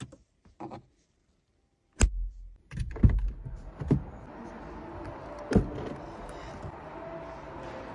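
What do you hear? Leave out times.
Clicks and knocks of a car's interior plastic trim being handled: the rear armrest console's storage lid and cup holder snapping and latching.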